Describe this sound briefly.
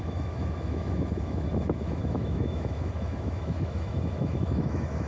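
EMD SD40-2 diesel-electric locomotives, their 16-cylinder two-stroke engines running with a steady low rumble as the units roll slowly past, with the sound of wheels on the rails.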